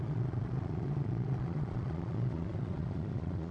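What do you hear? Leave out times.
Motorbike traffic heard from a moving motorbike.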